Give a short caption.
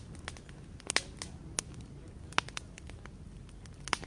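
Wood fire crackling.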